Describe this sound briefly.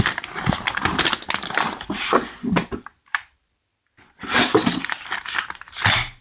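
Plastic packaging crinkling and rustling as hands move plastic-wrapped aluminium jig plates and bagged hardware in a cardboard box, with light clicks and clinks.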